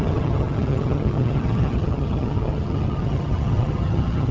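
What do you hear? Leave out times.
Military helicopter flying overhead: steady rotor and turbine engine noise with a low hum and a few held tones that come and go.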